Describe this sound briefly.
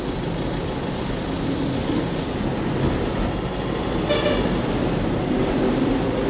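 Steady engine and road noise of a car driving through city traffic.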